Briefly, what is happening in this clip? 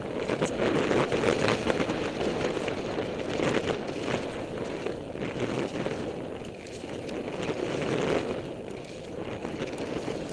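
Mountain bike riding fast down a wet dirt forest trail, picked up by a helmet-mounted camera: steady rough tyre noise on the dirt with the bike rattling over bumps.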